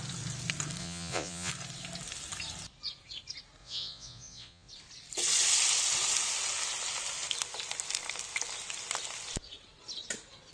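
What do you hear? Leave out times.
Chicken pakoras deep-frying in hot oil in a steel pot, the oil sizzling.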